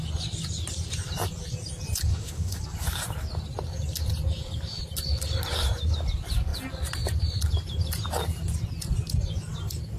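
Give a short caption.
Close-up eating sounds from fish-head soup: wet chewing and lip smacking, with many short clicks of a spoon working the fish flesh against the metal tray, over a steady low rumble.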